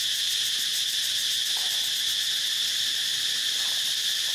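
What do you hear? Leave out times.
Steady chorus of insects: a continuous high-pitched shrill drone at an even level, with a few faint short sounds well beneath it.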